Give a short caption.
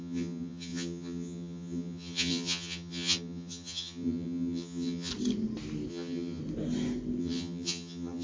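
Piping bag crinkling and the metal star nozzle ticking against parchment paper as stiff cookie dough is squeezed out into rosettes.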